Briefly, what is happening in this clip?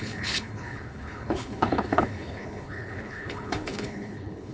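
Kitchen knife cutting through a block of homemade paneer, clicking and scraping against the steel plate beneath it, with a few sharper knocks from the blade on the metal.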